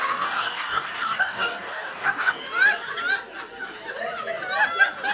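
Audience laughing: many scattered chuckles and individual laughs following a louder burst, with no one speaking.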